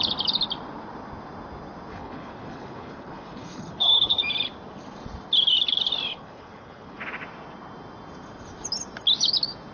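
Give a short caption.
European robin singing.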